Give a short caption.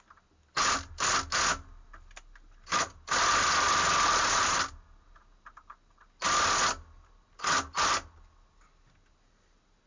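Cordless drill with a socket driving a bolt to mount a bench vise, run in about seven short trigger bursts with a motor whine.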